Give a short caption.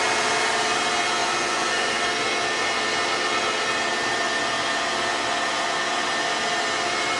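1994 Bridgeport EZ Path CNC turning center running under power: a steady machine hum with several constant whining tones on top.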